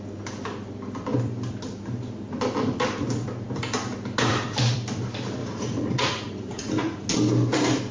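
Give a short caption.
Plastic parts of a Deltec MCE300 hang-on protein skimmer knocking and clicking irregularly as they are handled and fitted back together, over a faint steady low hum.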